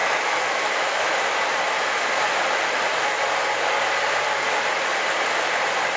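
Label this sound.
car engine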